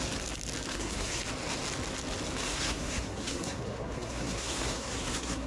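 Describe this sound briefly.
Plastic bubble wrap crinkling and rustling as it is pulled open and peeled off by hand.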